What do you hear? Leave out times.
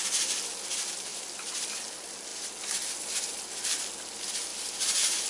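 Panko breadcrumbs shaken from a plastic bag, pattering unevenly onto a hot casserole, with the bag rustling.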